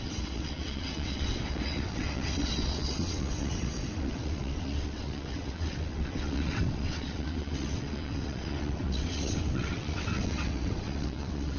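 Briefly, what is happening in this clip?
Freight train of autorack cars rolling past on a curve: a steady rumble of steel wheels on the rails, with a high wheel squeal coming and going from the wheel flanges grinding in the curve.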